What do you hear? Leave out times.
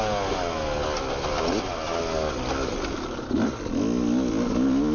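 2020 Yamaha YZ250's single-cylinder two-stroke engine revving up and down as the dirt bike is ridden.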